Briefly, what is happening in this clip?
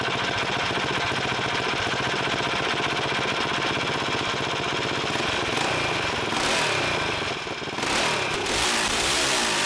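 Hopped-up Harbor Freight Predator Ghost 212cc single-cylinder engine, built with a stage 5 head, .308 cam and 28 mm Mikuni carb and running on 110 race gas.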